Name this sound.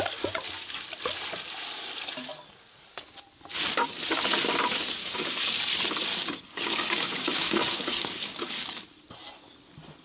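water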